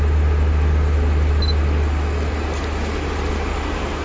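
Freight train approaching from a distance: a low, steady drone. A brief high beep sounds once, a little under two seconds in.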